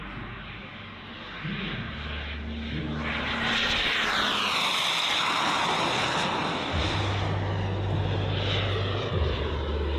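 A JetCat P400-Pro-LN turbine in a large-scale RC Fiat G.91 jet model makes a low, fast pass. Its whine grows to its loudest about three to five seconds in, sweeps down in pitch as the jet goes by, then carries on more quietly.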